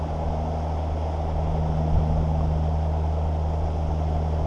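A steady low mechanical hum, one pitch with an octave above it, over light background noise.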